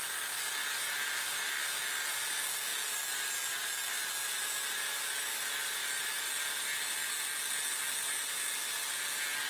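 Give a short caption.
Angle grinder running with an abrasive sanding disc pressed against a steel katana blade: a steady motor whine over the rough scraping of the disc on the metal as it strips off rust.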